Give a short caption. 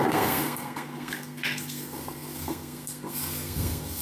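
Plastic scoop and bucket clattering and knocking, with water splashing, as a toilet is scrubbed and rinsed by hand.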